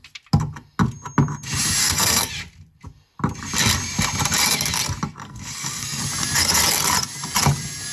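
Ryobi cordless drill with a 3/8-inch bit running in short bursts, then a longer run, as it bites and grinds into the brass center piece of a cheap kitchen sink basket strainer. It briefly stops about half a second in and again around two and a half seconds in.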